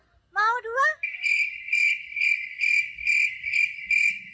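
Cricket chirping in a steady rhythm, about two chirps a second, starting about a second in after a brief high-pitched voice sound.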